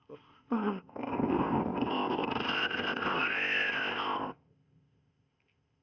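Small Maltese dog growling while a hand handles her face and leg: two short growls, then one long growl that stops abruptly a little before the end. It is an aggressive warning at being touched.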